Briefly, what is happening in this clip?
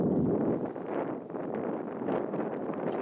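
Strong wind blowing across the camera microphone.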